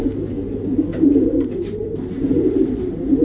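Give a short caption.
Racing pigeons cooing steadily, phrase after phrase overlapping.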